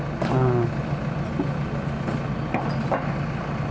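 Diesel engine of a backhoe loader running steadily, with a few light clicks about three seconds in.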